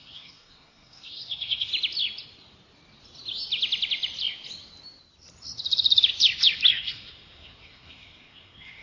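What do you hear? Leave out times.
A songbird singing.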